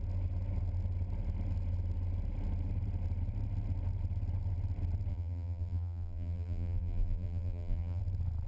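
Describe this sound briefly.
Motorcycles riding in a group at steady cruising speed, their engines a steady low rumble.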